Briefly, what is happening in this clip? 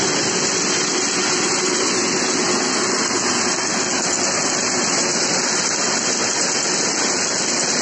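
Groundnut harvester (pod separator) and its drive engine running steadily under load while separating peanut pods, an even loud machine noise with a low hum.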